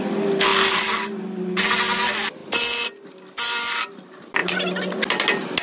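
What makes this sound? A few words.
impact driver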